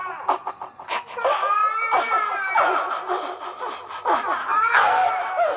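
A man's loud, theatrical laughter, voiced for a character in a Chhau dance drama, in repeated bursts.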